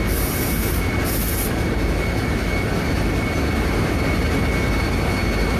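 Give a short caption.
Steady, loud machinery noise of a ship's engine room running.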